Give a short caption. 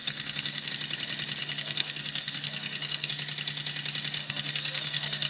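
All-metal model Stirling engine with a rocking beam running steadily at speed: a fast, even mechanical ticking over a steady low hum.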